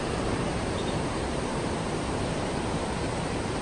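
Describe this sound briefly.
Steady rushing of a tall waterfall and the rocky river below it, an even wash of falling and flowing water.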